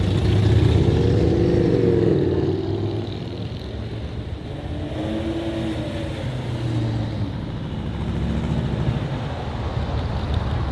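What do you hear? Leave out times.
Classic cars and motorcycles in slow street traffic, engines running in a steady low rumble.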